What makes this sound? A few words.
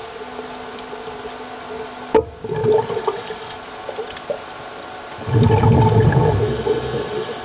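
air bubbles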